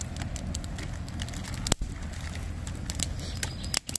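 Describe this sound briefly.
Wood campfire of split logs burning, crackling with scattered sharp pops over a steady low rumble.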